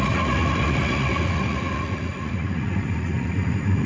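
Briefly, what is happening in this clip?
A PKP Intercity Eurocity passenger coach running at speed: a steady rumble of wheels on rail, heard from inside the carriage.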